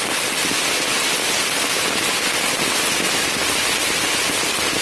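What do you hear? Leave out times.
Steady rain falling on a sheet of standing water and the leaves of a shrub, an even, continuous patter.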